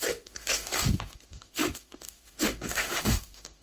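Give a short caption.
Slime being squeezed, folded and stretched by hand, with squishing and many sharp pops and crackles as air pockets in it burst.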